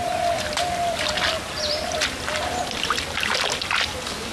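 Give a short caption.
Wet mud squelching and splashing as it is worked by hand.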